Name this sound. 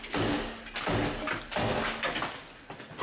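hammer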